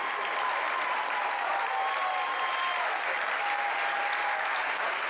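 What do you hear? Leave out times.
Audience applauding steadily, with a few voices calling out over the clapping.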